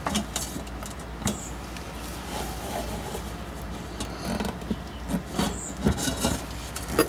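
Soft handling sounds as a bowl of rice is gripped through a tea towel and worked out of an Instant Pot: the cloth rubbing, with scattered light clicks and knocks of the bowl against the pot, more of them in the second half.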